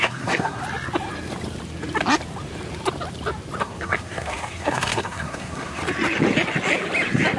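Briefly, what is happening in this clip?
Mallard ducks quacking, with scattered short calls and sharp clicks.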